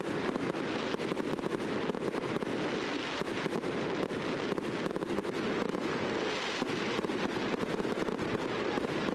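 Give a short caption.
A fireworks display firing a dense, continuous barrage of small bursts.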